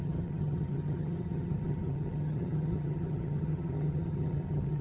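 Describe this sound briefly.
Jet engines and airflow heard from inside the cabin of an Airbus A320-family airliner slowing and taxiing after landing: a steady loud drone with a low hum and a constant whining tone.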